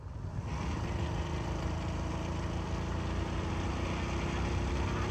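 Hero Passion XPro motorcycle's single-cylinder engine running steadily under load as the bike climbs a steep hill road, a steady hum coming in about a second in.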